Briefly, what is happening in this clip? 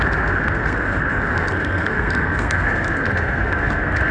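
Six-week-old puppy suckling at its mother dog's teats: many quick, irregular small clicks and smacks over a steady hiss.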